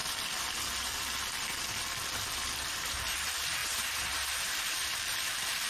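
Ginger-garlic paste sizzling in hot oil in a wok, a steady frying hiss that grows louder about three seconds in.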